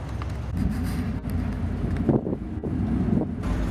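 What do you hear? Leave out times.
Lifted pickup truck and other vehicles' engines running as the truck drives slowly through a parking lot, a steady low rumble.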